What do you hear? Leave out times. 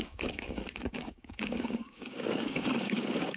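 Manual food chopper crunching tomatoes in its bowl.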